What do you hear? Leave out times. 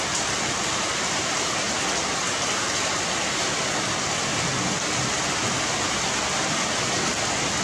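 Steady rain falling on dense broadleaf tree foliage: an even, unbroken hiss, with a few louder drop hits now and then.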